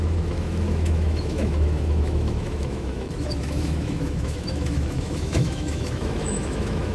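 UAZ off-road vehicle's engine pulling steadily, heard from inside the cab while driving over a rough snowy forest track, with scattered knocks and clatter from the body throughout.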